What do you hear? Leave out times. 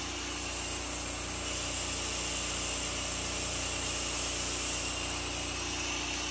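Pressure washer running steadily: an engine hum under the hiss of a high-pressure water stream from the wand spraying against a building wall.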